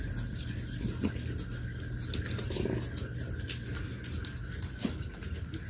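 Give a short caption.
Maltese dog licking and eating a soft, ripe persimmon held in a hand: faint, irregular wet smacking and licking clicks over a steady low hum.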